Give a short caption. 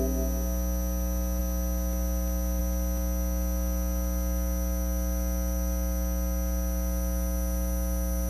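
Steady electrical mains hum with a faint constant high whine, unchanging throughout.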